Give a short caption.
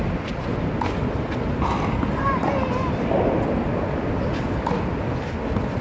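Tennis ball struck by rackets in a clay-court rally.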